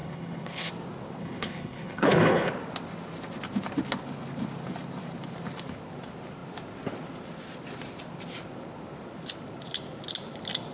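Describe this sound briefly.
Handling of a hand ratchet.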